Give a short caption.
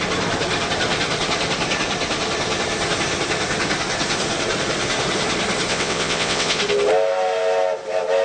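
Steam train running with a steady rumble of wheels on rails, its steam whistle blowing several times.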